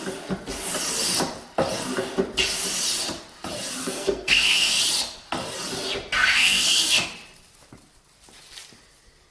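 Metal hand plane cutting wood in a run of strokes, about one a second, each a swish of the blade taking a long continuous shaving. The strokes stop about seven and a half seconds in.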